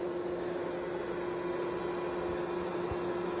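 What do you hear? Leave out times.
Curtis Roots-style two-rotor air compressor, belt-driven by a 25 hp 480-volt electric motor, running steadily at full speed. It makes a constant whine over a rushing noise.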